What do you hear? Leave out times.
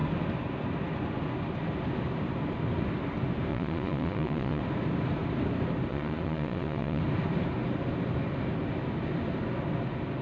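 Steady road noise inside a car cruising on a freeway: tyres on the road surface and the engine, heard from the cabin.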